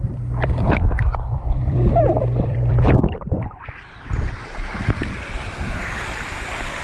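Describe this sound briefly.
Pool water splashing and sloshing close to the camera.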